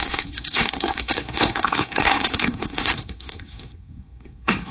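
Foil Pokémon TCG booster pack wrapper being torn open by hand: rapid crinkling and tearing that stops about three seconds in, followed by one short click near the end.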